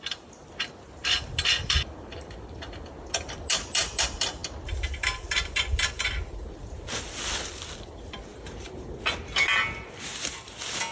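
Metal parts of a climbing tree stand clinking and rattling as they are handled and fitted to the tree, with a flurry of light clicks about three to four seconds in and a sharper metallic clank with a brief ring about nine seconds in.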